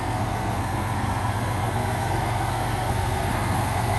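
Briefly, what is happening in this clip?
Chizu Express HOT3500-series diesel railcar standing at the platform with its diesel engine idling, a steady low drone.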